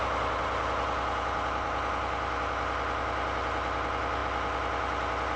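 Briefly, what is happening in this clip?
Shiki-shima cruise train's diesel engine-generator running steadily at idle while the train stands at the platform.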